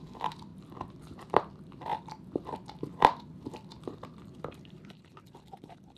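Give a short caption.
A corgi gnawing on a raw bone.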